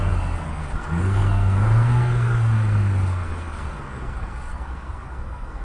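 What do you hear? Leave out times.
The 2021 Mercedes-Benz C180's 1.5-litre four-cylinder petrol engine running with the bonnet open.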